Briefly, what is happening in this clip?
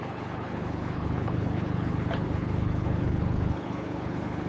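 Toyota GR Yaris's 1.6-litre turbocharged three-cylinder engine idling with a steady low hum.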